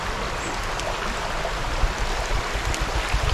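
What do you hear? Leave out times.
Small shallow mountain stream running over stones: a steady rush of water.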